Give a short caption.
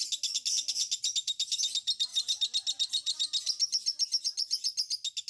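Lovebird giving its long 'ngekek' chatter: a continuous shrill trill of very fast repeated notes, with only brief breaks.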